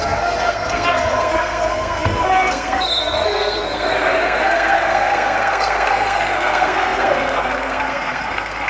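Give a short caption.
Game sound from an indoor basketball court: a basketball bouncing on the wooden floor and players' voices calling out in the hall.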